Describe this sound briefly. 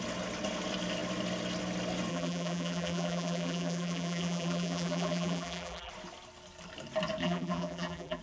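Whirlpool WTW7300DW top-load washer moving water during its rinse-and-spin cycle: water rushing with a steady electric hum from the pump or valve.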